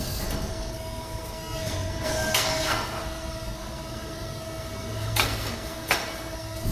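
CNC press brake running: a steady machine hum with a constant tone, broken four times by a short rushing surge as the machine cycles through bends of a sheet-metal tray.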